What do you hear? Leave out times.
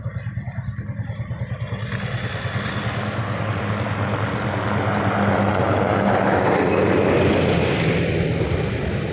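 A small engine runs steadily with a low hum and a fast, even ticking.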